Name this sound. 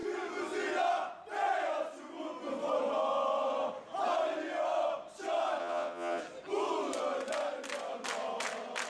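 crowd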